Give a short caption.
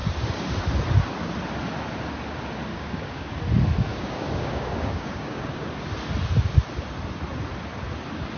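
Small surf breaking and washing up a sandy beach, with wind buffeting the microphone in low rumbling gusts.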